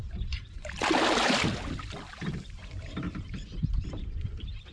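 Water splashing as a hooked fish is hauled to the surface on a hand line beside a wooden boat: one loud splash about a second in, then small splashes and knocks.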